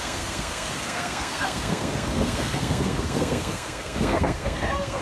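Steady rushing noise of wind buffeting the phone's microphone, mixed with water running through a log flume's trough, with scattered crowd voices in the second half.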